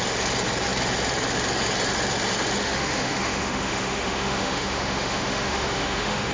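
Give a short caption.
Motorized snow-towing unit (motor-dog) engine running steadily at travel speed, hauling sleds over a snowy forest track, with wind rushing over the microphone.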